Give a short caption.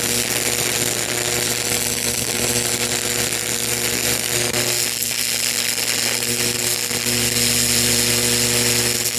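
High-voltage electric arc burning into a pumpkin's skin from a probe tip, with its power supply: a continuous loud electrical buzz with a steady low hum and high whining tones above it.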